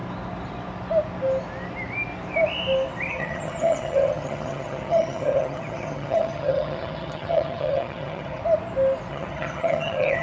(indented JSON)
{
  "title": "Rummelsburg, Berlin, Germany - Cuckoo",
  "date": "2012-05-14 08:10:00",
  "description": "I was surprised to hear this in the city. Berlin's wildlife is very varied in some areas.",
  "latitude": "52.49",
  "longitude": "13.48",
  "altitude": "32",
  "timezone": "Europe/Berlin"
}